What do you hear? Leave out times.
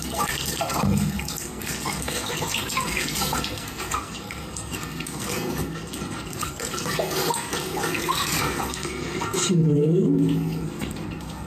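Tap water running into a bathroom sink, splashing irregularly as water is scooped onto the face by hand to rinse off a facial exfoliant.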